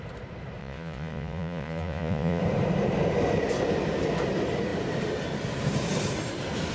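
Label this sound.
freight train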